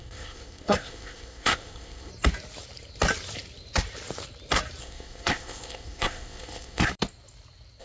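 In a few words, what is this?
chopping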